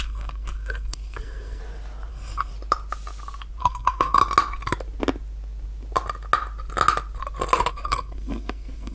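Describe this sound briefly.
Dry blue Ural clay being bitten and chewed: a fast run of sharp crunches.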